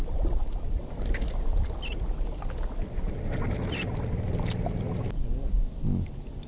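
Wind rumbling and buffeting on the microphone over small waves lapping in the shallows of a reservoir.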